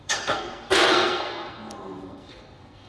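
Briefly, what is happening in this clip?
A loaded barbell set back onto the rack's hooks: two light knocks.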